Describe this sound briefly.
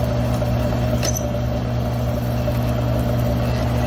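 Milling machine running steadily as its twist drill cuts into a plate of aluminum, a low motor hum under the cut.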